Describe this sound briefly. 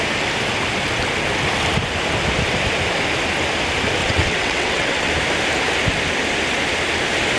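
Shallow sea water washing and rippling over sand at the water's edge, a steady rushing hiss.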